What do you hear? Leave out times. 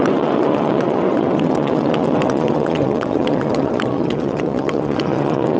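Crowd applauding, with many irregular claps over a steady rushing roar.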